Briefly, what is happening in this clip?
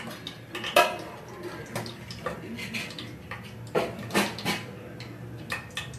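Mustard seeds spluttering in hot oil in an aluminium pressure cooker: scattered, irregular sharp pops and crackles, with a few louder metallic knocks.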